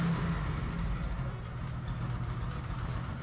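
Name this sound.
motorcycle engine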